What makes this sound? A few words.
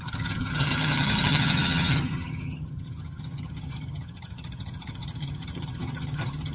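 truck engine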